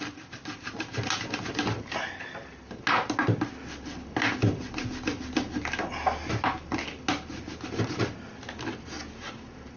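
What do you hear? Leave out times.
Thin mylar sheet being wiggled back and forth between a fibreglass-and-epoxy moulding and its mould, giving irregular rubbing and scraping with many sharp crackling clicks as the part is worked free of the mould.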